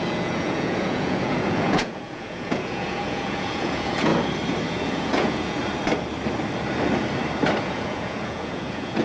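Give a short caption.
Replica Pacific Electric Red Car streetcar rolling past on the track: a steady rumble with a string of sharp, irregular clacks from its wheels on the rails.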